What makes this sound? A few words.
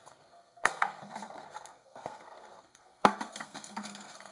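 clatter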